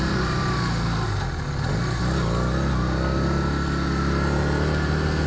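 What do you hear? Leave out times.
Small motorbike engine running while riding along a dirt track.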